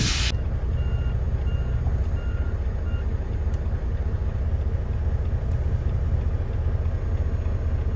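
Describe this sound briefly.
Truck's reverse alarm beeping steadily over a low engine rumble.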